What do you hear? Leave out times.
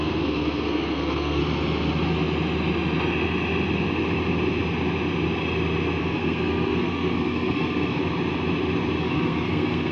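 Hyundai wheeled excavator's diesel engine running steadily under load while it digs soil and swings a full bucket, with a steady hiss over the engine note.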